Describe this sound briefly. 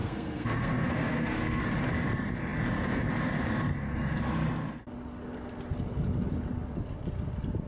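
Movable bridge drive machinery running as the bridge closes: a steady mechanical hum with a rumbling, rail-like grind.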